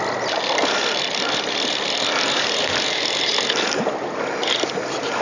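Steady, quiet rush of a shallow river's flowing water, with a few faint clicks.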